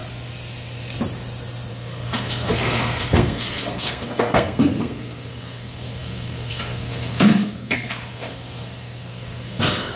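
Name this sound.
industrial machine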